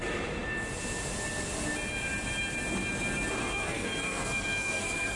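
Steady mechanical din with several high, steady whining tones over it; another whining tone comes in about two seconds in.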